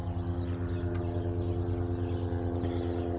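A steady low motor drone, an even hum of a machine running at constant speed.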